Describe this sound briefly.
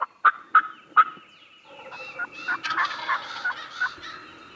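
Wild turkeys calling.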